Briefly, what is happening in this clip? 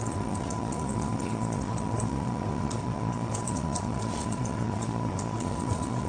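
A steady mechanical hum with a held high tone over a low drone, unchanging throughout.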